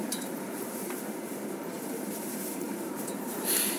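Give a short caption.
Passenger train carriage running along the track, heard from inside: a steady rumble of wheels on rails.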